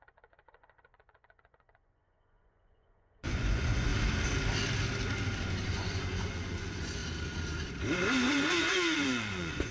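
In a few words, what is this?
motorcycle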